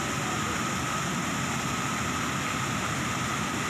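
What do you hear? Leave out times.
Steady rush of white water pouring and churning over a weir.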